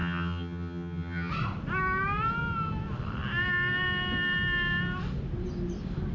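Domestic cats in a standoff, trading drawn-out threat yowls. One call trails off at the start, a rising yowl comes about two seconds in, and a long steady one lasts nearly two seconds from about three and a half seconds in. A few short sharp sounds follow near the end.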